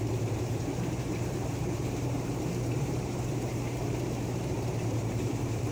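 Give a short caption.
Water pump running steadily, a low hum under the constant sound of water running and splashing as it circulates water through the tub.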